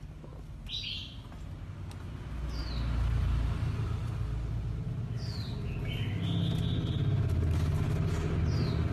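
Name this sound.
magpie-robin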